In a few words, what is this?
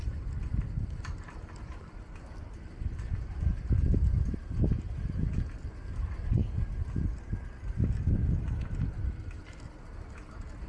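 wind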